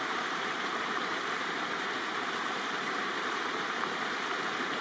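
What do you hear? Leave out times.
Spring-fed water flowing down a hillside stream over small cascades, a steady rushing and splashing.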